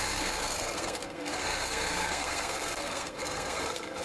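Stand-up longarm quilting machine stitching steadily as it free-motion quilts feather fronds, the sound briefly dipping twice.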